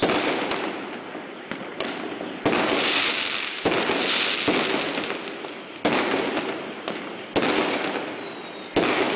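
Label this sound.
fireworks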